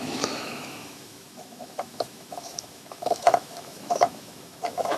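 Small plastic clicks and rustling of hands screwing a Posi-Tap wire connector onto a motorcycle wiring-loom wire, its pin piercing the wire's insulation. The clicks come scattered, several in quick succession about three and a half seconds in.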